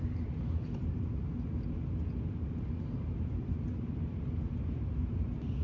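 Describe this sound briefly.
Shinkansen bullet train running at speed, heard inside the passenger cabin as a steady low rumble. A couple of brief clicks stand out.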